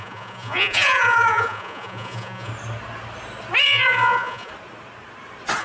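Pet ringneck parakeet giving two meow-like calls, each falling in pitch and under a second long, over a low steady hum.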